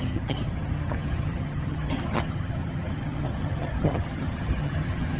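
CrossCountry Class 221 Super Voyager diesel-electric multiple unit pulling slowly into the platform, its underfloor diesel engines running with a steady low drone. A few short clicks come near the start.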